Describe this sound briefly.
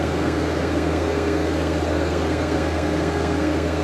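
Engine powering an antique Belsaw circle sawmill, running steadily.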